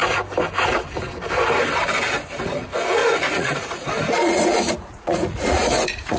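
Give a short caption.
Hand plane shaving a wooden oar blank: repeated rasping strokes along the board, one after another, as the oar is shaped by hand.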